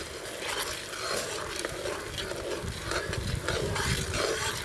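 Perforated steel skimmer stirring hot sugar syrup in a metal wok, with repeated scraping strokes against the pan over the bubbling of the syrup. The sugar is melting and the syrup is close to the boil as yellow food colour is mixed in.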